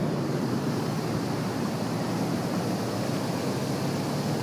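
Steady outdoor rushing noise with a faint low hum underneath; no distinct events.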